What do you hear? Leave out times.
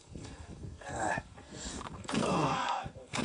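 Large chainsaw being started by hand.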